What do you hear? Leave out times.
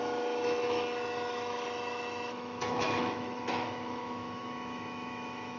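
Injection molding machine running with a steady hum made of several tones.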